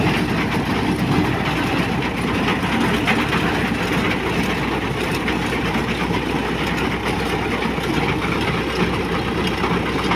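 Engine of a crop reaper running steadily while it cuts a standing soybean crop, with a dense clatter of small clicks over the engine sound.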